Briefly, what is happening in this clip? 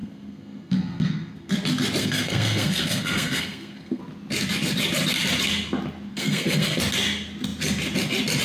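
Small hacksaw sawing through a clear plastic pen barrel, a rasping scrape in several bouts of quick back-and-forth strokes.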